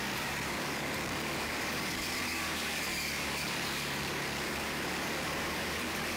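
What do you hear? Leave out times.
Go-kart engine running hard at racing speed, heard from on board the kart over a steady wash of wind and track noise. The sound is loud and unvarying in level, and the engine note shifts a little in pitch as the kart works through the corners and straights.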